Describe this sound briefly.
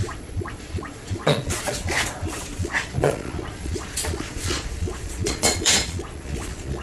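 Scattered light clicks and knocks from handling tools and objects.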